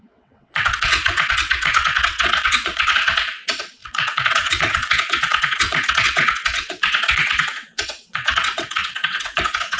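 Fast typing on a Tecware Spectre Pro mechanical keyboard: a dense clatter of key clicks in three runs, broken by short pauses about three and a half and eight seconds in.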